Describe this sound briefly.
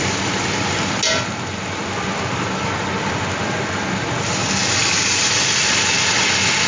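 Onion-and-spice masala sizzling in hot ghee in an aluminium pot while a metal slotted spoon stirs it, with a couple of sharp knocks of the spoon on the pot.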